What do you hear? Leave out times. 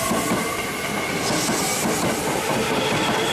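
Hankyu electric train pulling away close by: its traction motors give a whine that slowly rises in pitch as it gathers speed, over a dense clatter of wheels on the rails.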